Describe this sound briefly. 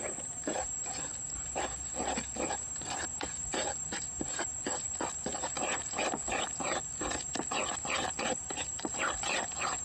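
Wooden spoon stirring and beating egg, flour and chili batter in a wooden bowl.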